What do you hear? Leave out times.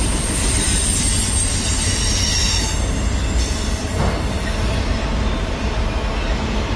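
A long freight train of autorack cars rolling past: a steady heavy rumble of steel wheels on rail, with thin high-pitched wheel squeals coming and going.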